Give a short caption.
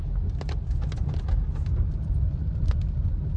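Car cabin road noise while driving on a rain-wet road: a steady low rumble of engine and tyres.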